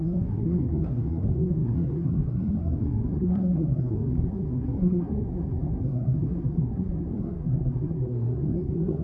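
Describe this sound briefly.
Running noise heard inside a tram on the move: a steady rumble of steel wheels on rails with a low, steady hum, and a few short clicks along the way.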